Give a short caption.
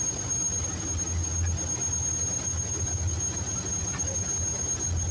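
Boat engine running steadily: a low drone with a thin, constant high-pitched whine over it.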